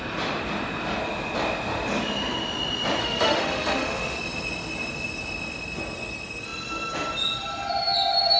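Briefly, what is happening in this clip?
R160 subway train rolling into the station and braking, its wheels squealing in several steady high tones.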